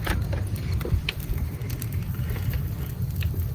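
17-inch Blackstone propane griddle running under a cooking flour tortilla: a steady low burner noise with faint scattered crackles from the hot griddle top.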